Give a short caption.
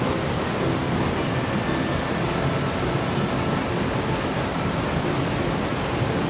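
Rocky mountain stream rushing steadily over boulders and small cascades.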